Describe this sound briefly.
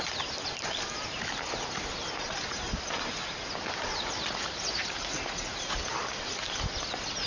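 Footsteps scuffing and tapping irregularly on bare granite as people walk uphill over rock, under a faint steady high-pitched tone.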